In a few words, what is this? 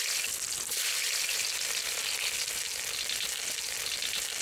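cooking fire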